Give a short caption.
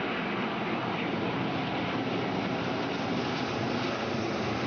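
Airbus A380's four turbofan engines heard from the ground as the airliner flies overhead: a steady, even jet noise with no rise or fall.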